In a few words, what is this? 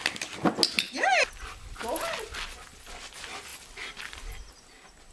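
dog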